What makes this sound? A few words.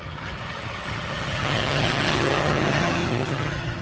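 motor scooter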